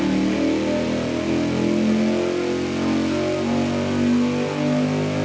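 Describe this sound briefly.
598-cubic-inch big-block Chevrolet V8 with a single four-barrel carburettor on a Dart single-plane intake, at wide-open throttle on an engine dyno, pulling up through the rev range to about 6,600 rpm.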